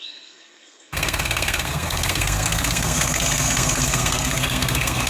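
The small engine on a handmade miniature model tractor starts abruptly about half a second in and runs steadily with a fast, even chatter, after a brief quiet with faint bird chirps.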